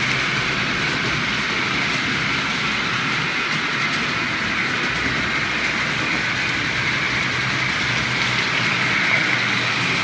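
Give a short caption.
OO gauge model trains running around a layout: a steady whirr of the small locomotive motors and wheels rolling over the rails, several trains at once.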